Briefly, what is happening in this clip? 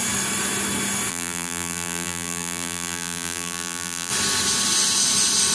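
Belt grinder running with a steady hum and high whine as the steel blade of a hand-forged herb chopper is ground on it.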